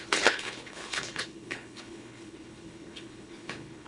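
Clear plastic bag of wax melts crinkling as it is handled: a cluster of sharp crackles in the first second and a half, then quieter, with one more crackle near the end.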